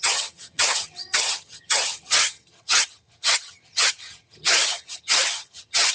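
Split urad dal and husks hissing and rattling in a stick-woven winnowing basket (soop), tossed in rhythmic strokes about two a second: the husks are being winnowed off the dal.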